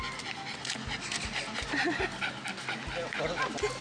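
A small dog panting as it trots along on a leash, with walking footsteps on paving thudding about twice a second.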